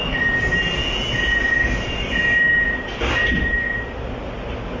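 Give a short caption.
Hyundai Rotem metro train at a station.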